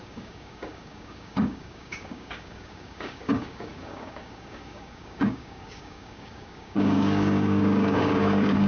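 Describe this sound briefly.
Bosch Tassimo pod coffee machine brewing: a few soft clicks as it prepares.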